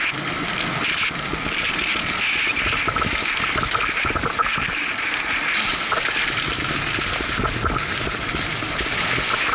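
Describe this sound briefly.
Mountain bike descending a dirt trail: rushing wind on the helmet camera's microphone mixed with tyre noise over dirt and knocks and rattles from the bike.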